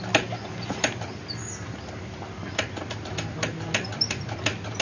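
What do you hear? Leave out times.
About a dozen light, irregular clicks and taps from hand work on a motorcycle's rear disc brake caliper, over a faint steady low hum.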